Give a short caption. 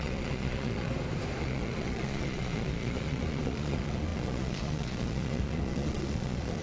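A diesel-hauled passenger train passing close by through a station without stopping.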